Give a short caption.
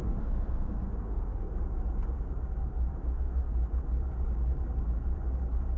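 Steady noise of a vehicle on the move: a loud, low rumble of road and wind noise on the microphone, with a flickering loudness and no break.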